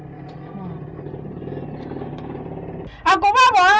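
A low, steady background rumble, growing slightly louder, fills a pause of about three seconds. Then a woman's loud speech starts again.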